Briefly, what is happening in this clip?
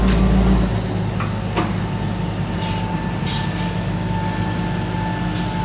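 Hitachi EX90 wheel excavator's diesel engine running as the machine is worked.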